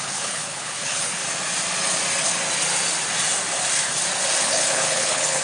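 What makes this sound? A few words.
ambient noise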